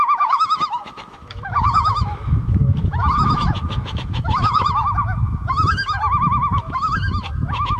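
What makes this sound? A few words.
animal calls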